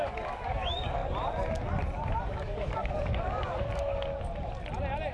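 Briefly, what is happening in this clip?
Many voices from a football pitch and its stand overlapping at once, with shouts and chatter from players and spectators, over a steady low rumble.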